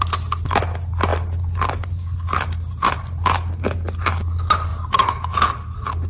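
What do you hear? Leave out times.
Dry, hard edible clay (Turkistan white) being bitten and chewed in close-up: a rapid, irregular run of loud crunches and crackles.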